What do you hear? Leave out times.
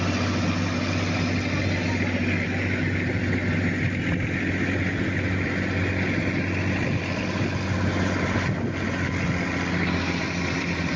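Tractor diesel engine running steadily as it drives a winch drum that hauls in a beach seine net rope, with the surf washing in behind it.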